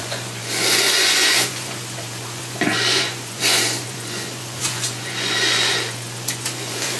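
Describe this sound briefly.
A man breathing out in a few soft, noisy breaths close to the microphone.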